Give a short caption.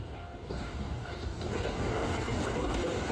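Japanese level-crossing warning bell ringing in a quick, even rhythm.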